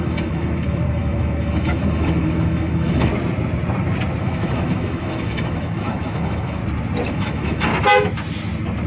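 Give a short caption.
Hino RG1JSKA bus's diesel engine running with road noise in the cabin and small rattles.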